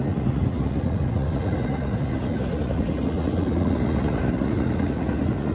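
CSX intermodal freight train's double-stack well cars rolling past: a steady, loud noise of steel wheels on rail.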